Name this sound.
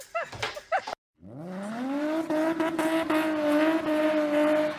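cry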